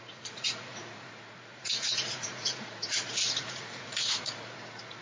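Sheets of clear plastic stamps being handled: faint scattered crinkles and clicks of the plastic in several short clusters, over a low steady hum.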